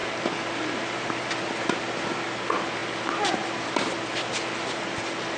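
Tennis ball being struck by rackets and bouncing on the court during a doubles rally: a series of sharp pocks, with the loudest hit about four seconds in.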